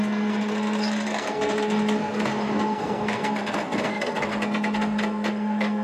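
Freight train of covered hopper cars rolling slowly past, its wheels clicking and clanking over the rails from about a second in, over a steady low hum.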